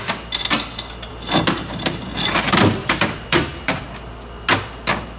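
A heavy-duty bicycle roller chain clinks and rattles in irregular clicks as it is handled and drawn over a motor sprocket, loudest about two and a half seconds in.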